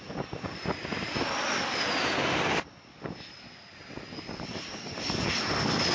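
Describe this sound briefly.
Super Hornet jet approaching to land on an aircraft carrier, its twin jet engines whining with a wavering high tone.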